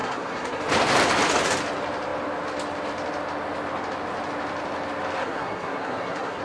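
Scania N230UD Enviro 400 double-decker bus heard from inside the upper deck, its five-cylinder diesel engine pulling at a steady note. About half a second in, a loud rushing hiss lasts just under a second.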